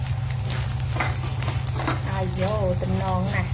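Flattened rice and fried sausage bits being stirred and dry-fried in a hot wok with a spatula, which scrapes and clicks against the metal.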